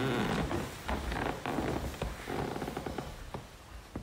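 Soft rustling and creaking with scattered short clicks, louder in the first second and fading toward the end.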